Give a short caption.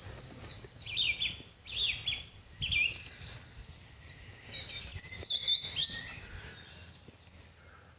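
Songbirds singing: a varied run of high chirps, fast trills and quick descending note series.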